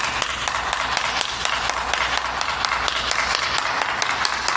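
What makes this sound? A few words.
clapping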